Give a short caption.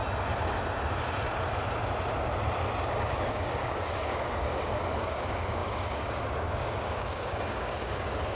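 Airliner engine noise on approach to land: a continuous rushing roar.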